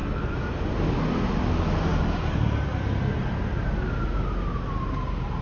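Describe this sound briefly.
Steady street-traffic rumble, with a faint siren wailing.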